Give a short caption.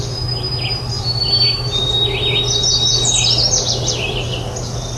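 Several birds calling and singing at once: quick high chirps and trills overlapping, with a few short held whistled notes, over a faint background hiss.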